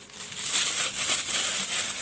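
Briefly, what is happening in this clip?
Clear plastic bags worn as gloves crinkling and rustling as hands squeeze and knead soaked stale rice in a plastic strainer.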